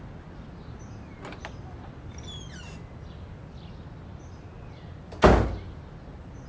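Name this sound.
thud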